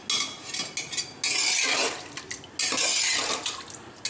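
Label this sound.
ladle stirring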